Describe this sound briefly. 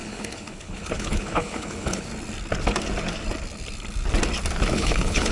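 Downhill mountain bike rolling down a dirt trail: steady tyre noise with frequent knocks and rattles over bumps, under a low rumble of wind.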